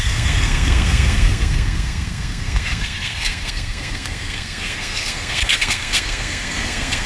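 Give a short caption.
Speedboat running at speed: a steady low rumble of the engine and rushing water under heavy wind buffeting on the microphone.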